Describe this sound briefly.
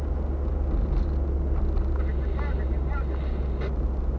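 Car driving, heard from inside the cabin: a steady low rumble of engine and tyres on the road.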